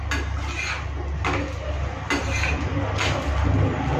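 Metal cooking utensils clinking against pans and bowls on the stove: four sharp clinks about a second apart, each ringing briefly.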